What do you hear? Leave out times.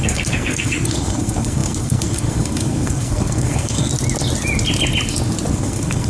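Fire-pit fire crackling over a steady low rumble, with scattered sharp pops.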